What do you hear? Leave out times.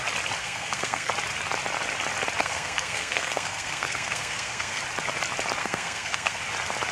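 Steady rain falling on tree foliage, a dense, even spatter of many small drop hits.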